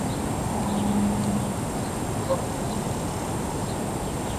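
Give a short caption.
Steady outdoor background hiss, with a few short light knocks and taps scattered through it as cardboard boxes are carried and loaded into a car's hatch.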